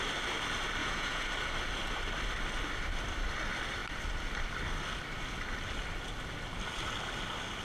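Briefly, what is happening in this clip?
Paddle splashes in calm river water.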